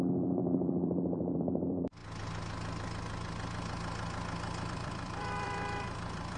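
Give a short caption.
Toy-vehicle engine sound running steadily.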